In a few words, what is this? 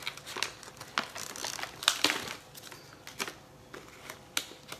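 plastic bag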